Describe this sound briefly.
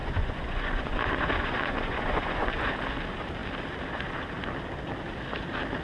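Mountain bike rolling along a snow-covered road: a steady hiss and crackle of tyres on the snow.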